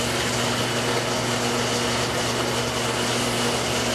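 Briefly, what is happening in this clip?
Steady hum and water hiss of a large saltwater aquarium's pumps and circulation equipment, unchanging throughout.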